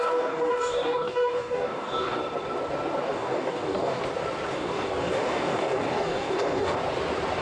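Odontotos rack railway train running, heard from the cab: a steady rumble of the moving train. At first a whine of a few steady tones sounds over it, fading out about two seconds in.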